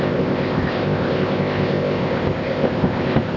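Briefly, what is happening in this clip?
Motorboat underway at steady towing speed: a steady engine drone under the rush of the churning wake, with wind buffeting the microphone.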